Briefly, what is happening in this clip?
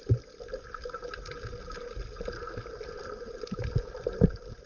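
Water gurgling and sloshing close to the microphone, with many short, dull knocks scattered through it and a faint steady whine.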